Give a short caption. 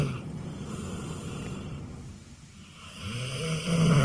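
Sleeping dog snoring.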